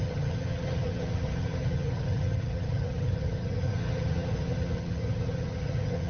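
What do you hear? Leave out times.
Running noise inside the cab of a PKP Cargo ET22 electric locomotive hauling a freight train: a steady low rumble with a constant hum.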